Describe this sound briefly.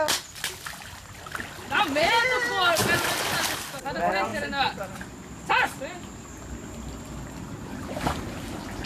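Young people's shouted voices over river water splashing around a swimmer.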